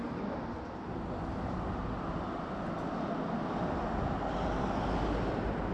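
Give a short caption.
Steady road traffic noise: cars and trucks passing, swelling and easing a little as they go by.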